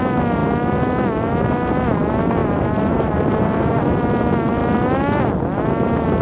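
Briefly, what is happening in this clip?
Parrot Disco fixed-wing drone's electric motor and rear pusher propeller whining in flight.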